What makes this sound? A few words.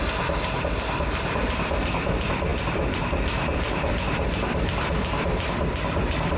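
power hammer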